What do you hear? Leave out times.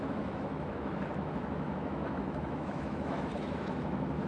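Steady low drone of a passing bulk carrier's engine across the water, with wind buffeting the microphone and waves washing.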